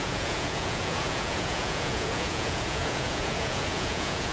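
Niagara Falls' water pouring over the falls: a loud, steady rushing noise with no breaks.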